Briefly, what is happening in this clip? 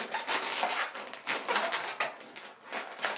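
Latex modelling balloons rubbing and squeaking against each other and against hands as they are wrapped, tucked and tied, in an irregular run of squeaks and rustles.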